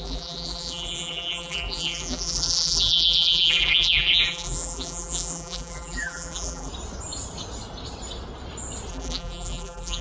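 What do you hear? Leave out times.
Outdoor ambience of birds calling and insects.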